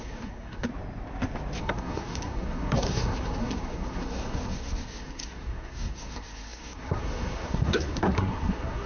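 Rustling and rubbing of a disinfecting wipe handled in the hands, with scattered small clicks and one sharp click about a third of the way in. In the last couple of seconds, a run of louder knocks and clacks as the truck camper's door is opened.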